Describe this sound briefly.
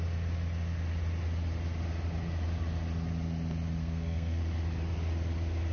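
Piper Cherokee Warrior's Lycoming O-320 four-cylinder engine and propeller droning steadily in flight, heard inside the cabin as a loud, even low hum with overtones.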